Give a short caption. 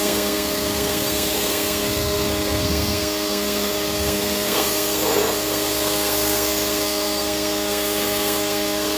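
PowRyte 3800R electric pressure washer running: the motor and pump give a steady hum while the water jet hisses against the car, rinsing off the soap.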